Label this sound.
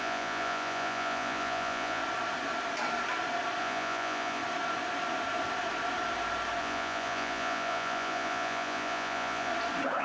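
CNC router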